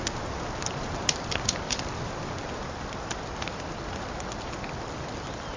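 Steady soft hiss of outdoor ambience with scattered small crackles and clicks, most of them in the first two seconds.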